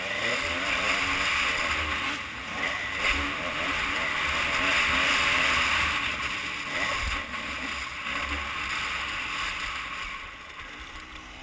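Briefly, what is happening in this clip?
Motocross dirt bike engine revving hard and falling back again and again through the gears, heard from a helmet camera with a constant rush of wind and rumble on the microphone.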